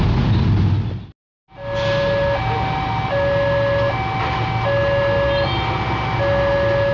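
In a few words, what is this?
level crossing alarm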